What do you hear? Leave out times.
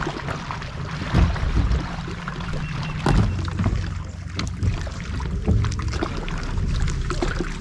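Water lapping and trickling against a bass boat's hull, with a low steady hum and scattered sharp knocks and clicks from the boat.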